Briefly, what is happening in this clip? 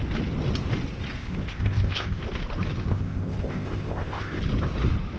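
Wind buffeting the camera microphone of a mountain bike ridden fast on dirt singletrack, over the rumble of the tyres on the trail, with sharp rattles and clicks from the bike over bumps several times.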